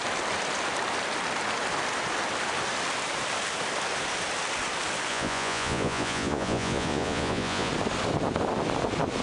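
Ocean surf washing and breaking over coastal rocks, a steady loud rush, with wind buffeting the microphone.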